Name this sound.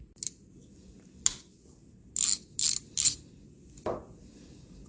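ratchet wrench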